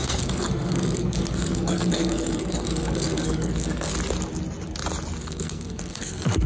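Crinkling and rustling of a parcel's paper and plastic packaging being handled, with scattered small crackles and one low thump about six and a half seconds in.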